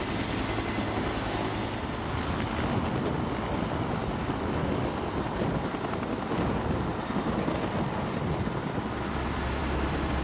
Sound effects > Vehicles
1. I merged many helicopter sounds in a stereo soundfile. 2. I cloned the soundfile 2 times creating a left channel only and a right channel only channel. 3. I mixed the 3 soundfiles but I sliced them in different points and shuffled them. 4. I boosted a small high frequency range and an even smaller bass 55 Hz close by range. 5. I used a brickwall limiter.